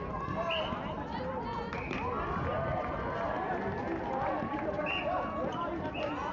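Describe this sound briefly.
Netball players and courtside spectators calling and shouting during play, with running footsteps and short sharp knocks on the hard court.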